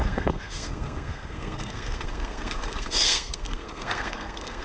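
Mountain bike descending a dirt trail at speed: wind rushing over the microphone and the rumble of tyres on the ground, with scattered rattles and clicks from the bike and a brief hiss a little after three seconds in.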